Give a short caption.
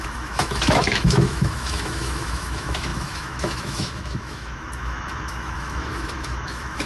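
Gym chalk slabs crushed and crumbled between the hands.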